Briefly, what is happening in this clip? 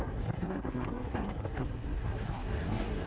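Wind buffeting the microphone of a camera on a road bike racing at speed: a steady rushing with a deep rumble.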